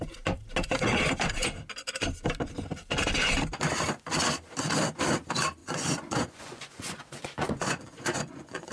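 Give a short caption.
Aluminium extrusion profiles and small metal fittings being handled and screwed together on a wooden bench: rubbing and scraping of metal on wood and metal.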